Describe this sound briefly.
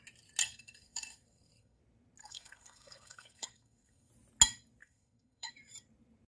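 A few light clinks of a bowl and utensil on a pan.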